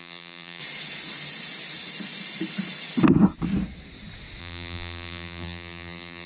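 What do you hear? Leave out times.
Compressed-air hose hissing steadily in the background, a high constant hiss.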